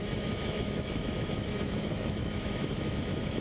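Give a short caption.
Rotax DD2 125cc two-stroke kart engine running hard at high revs, heard on board.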